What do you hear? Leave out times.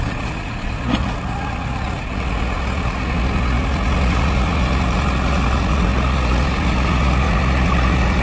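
JCB 3DX backhoe loader's diesel engine running steadily as the machine works.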